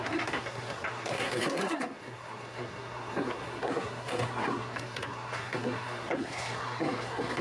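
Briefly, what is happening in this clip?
Jeep Wrangler clutch hydraulic line and slave cylinder being pulled by hand up through the engine bay: irregular rubbing, scraping and clicking as the line and its fittings drag past the body and engine parts, over a steady low hum.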